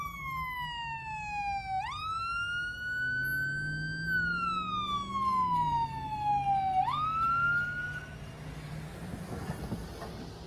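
Fire truck siren wailing in slow sweeps, each falling for about two and a half seconds before snapping back up, over the sound of vehicle engines. The siren cuts off about three-quarters of the way through, leaving the noise of vehicles passing close.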